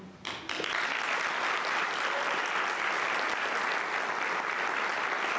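Audience applause after a handbell piece: a short hush, then clapping breaks out just under a second in and carries on steadily.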